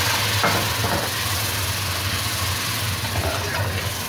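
Onions and spice masala frying in hot oil hiss steadily as a splash of water hits the oil and boils off as steam, while a steel ladle stirs. There is a single knock about half a second in, and the hiss eases slightly toward the end.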